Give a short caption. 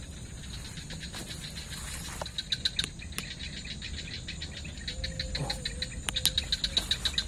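Night insect chorus.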